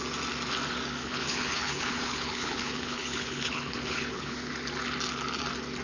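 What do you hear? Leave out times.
Squid sizzling in hot oil with tomatoes and onions in a wok, stirred with a spatula that knocks and scrapes against the pan now and then.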